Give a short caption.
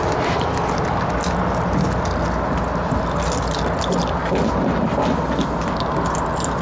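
Keys on a lanyard jangling and clicking as a key is worked in the lock of a small RV exterior hatch, the outdoor shower compartment, in a few light scattered rattles over steady background noise.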